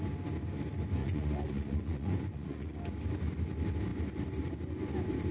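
Cabin noise of a Boeing 787-8 rolling out on the runway after touchdown: a loud, steady low rumble from the wheels and the air over the raised spoilers, with a few sharp clicks and rattles.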